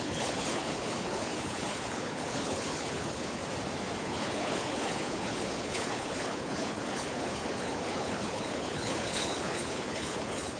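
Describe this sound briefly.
Freight train passing close by.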